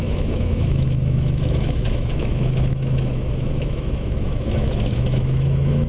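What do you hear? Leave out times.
Ford Raptor pickup's engine running while driving on a dirt road, heard from inside the cab.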